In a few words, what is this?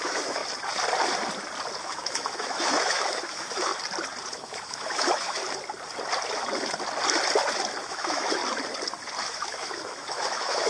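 kayak paddle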